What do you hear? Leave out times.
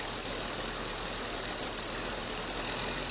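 Grain auger pouring grain into a truck's bin.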